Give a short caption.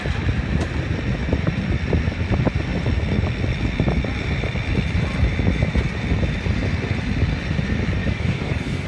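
Water-powered funicular cliff railway car running down its steep track: a steady rumble of wheels on the rails with scattered clicks.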